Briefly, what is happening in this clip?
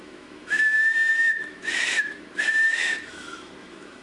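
A two-finger whistle blown by a beginner who has just got it to sound.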